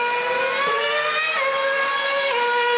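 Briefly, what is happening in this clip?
2011 Formula 1 cars' 2.4-litre V8 engines at high revs, accelerating up through the gears. Each rising note drops sharply at an upshift, many times over, and more than one car is often heard at once.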